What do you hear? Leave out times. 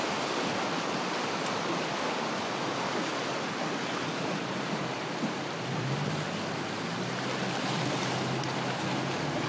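Rushing river water and wind on the microphone, with an outboard motor humming steadily underneath.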